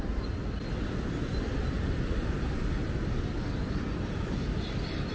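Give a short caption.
Steady wind rumbling on the microphone, mixed with ocean surf breaking against lava rocks.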